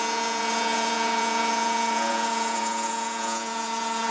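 Small Trend router running at full speed with a steady whine.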